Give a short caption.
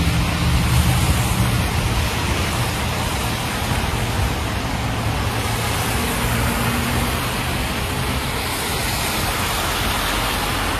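Cars driving past on a wet, flooded road: engine noise over a steady hiss of tyres and water.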